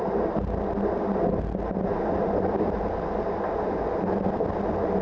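Rushing water and wind as an IMOCA 60 ocean racing yacht sails fast through 4 to 5 metre waves at 15 to 20 knots, heard from on board, with a steady low hum underneath.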